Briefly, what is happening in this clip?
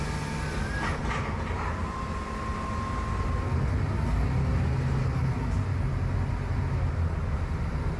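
Scania K280UB city bus heard from inside the passenger cabin: its five-cylinder Scania DC09 Euro 6 diesel rumbles as the bus pulls away and runs through traffic.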